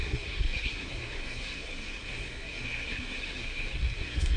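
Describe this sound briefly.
Wind buffeting a GoPro's microphone as a low, uneven rumble, with a faint steady high tone and a couple of faint clicks.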